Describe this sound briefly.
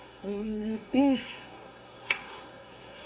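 Close-up eating sounds from a fried chicken drumstick.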